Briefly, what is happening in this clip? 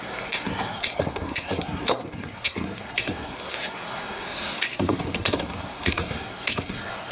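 Granite grinding stone (attukal) being turned in its stone basin over whole shallots, garlic, ginger and coconut pieces.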